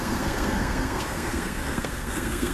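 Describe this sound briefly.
Wind buffeting the microphone as a steady low rumble.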